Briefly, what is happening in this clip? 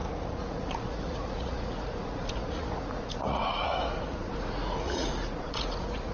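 Metal spoon clinking and scraping against a pot of sundae-guk, with slurps of the hot soup, over a low steady hum.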